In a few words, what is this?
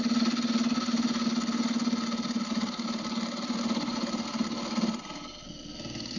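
wood lathe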